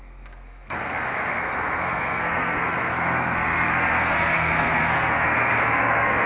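A faint low hum, then about a second and a half in a steady rush of road-vehicle noise with a low drone beneath it starts abruptly and carries on.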